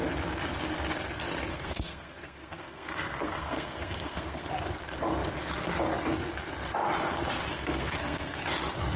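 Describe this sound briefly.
Wooden spoon stirring cooked rice in a stainless steel pot: faint soft scrapes and light knocks against the pot over a low hiss.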